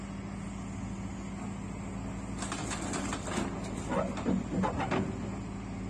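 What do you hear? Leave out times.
Bull HD76 backhoe loader's diesel engine running steadily while the backhoe digs.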